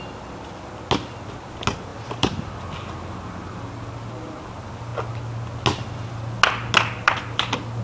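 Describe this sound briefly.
A basketball bouncing on pavement: a few scattered sharp bounces.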